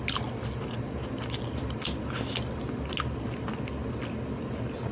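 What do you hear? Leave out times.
A person chewing crunchy fried rice close to the microphone, with scattered sharp crunches over a steady low hum.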